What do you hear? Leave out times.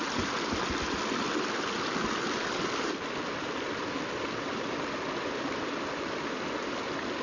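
Mountain stream rushing steadily, a continuous churning of water.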